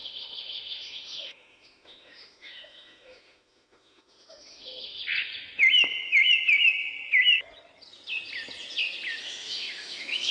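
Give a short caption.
Birds chirping and singing, with repeated short phrases and fast high trills.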